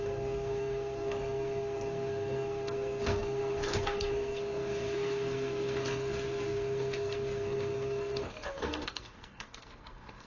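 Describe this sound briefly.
Computer mouse clicks and keyboard taps.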